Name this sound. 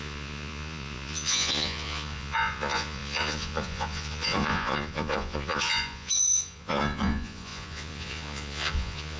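tools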